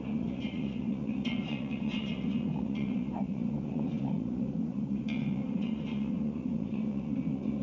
Isle of Islay, UK - wind in the wires
A pair of contact mics (to Olympus LS 14) secured to the fence line of Gruinart Reserve on a late May evening.
22 May 2018